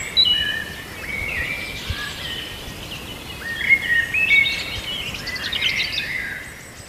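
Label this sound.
bird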